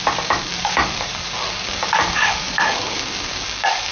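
Wooden spoon scraping wet cat food out of a frying pan into a ceramic ramekin, with a handful of light clinks as spoon and pan knock against the dish, some ringing briefly.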